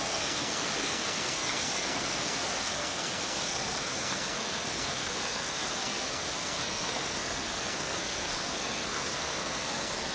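Waterfall cascades pouring into a rock pool, a steady, unbroken rush of water.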